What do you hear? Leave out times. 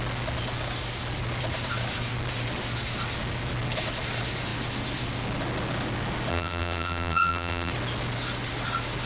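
6B charcoal pencil scratching on paper in groups of quick short strokes.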